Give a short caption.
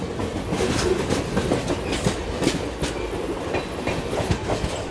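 Moving passenger trains on adjacent tracks: a steady rush of running noise with the irregular clickety-clack of wheels over rail joints, heard from an open coach door.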